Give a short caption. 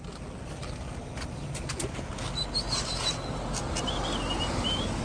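A car approaching along the street, its engine and tyre noise growing steadily louder.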